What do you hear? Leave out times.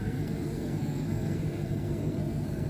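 Rice combine harvester's engine running steadily at constant speed, a low, even drone.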